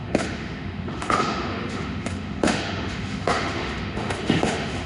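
Pickleball dink rally: sharp pops of paddles striking the plastic ball, with its bounces on the hard court, about one every second. Each hit echoes briefly in a large indoor hall.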